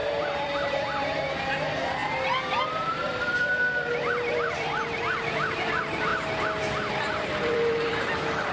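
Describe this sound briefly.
Several fire truck sirens sounding at once.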